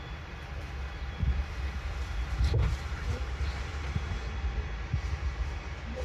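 Alexander Dennis bus running with a steady low rumble, with a few knocks and one louder thump nearly three seconds in.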